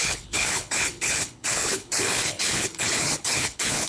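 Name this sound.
spray can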